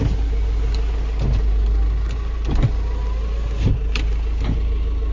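Switch clicks and the faint whir of a car's small electric motor as the power side mirror is adjusted, over a steady low hum.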